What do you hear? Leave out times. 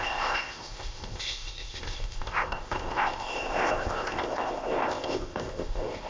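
A litter of five-week-old Labrador puppies scrabbling about, claws clicking on a hardwood floor, with small glass food bowls clinking as they eat from them.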